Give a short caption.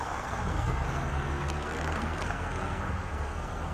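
Steady car engine and road traffic noise.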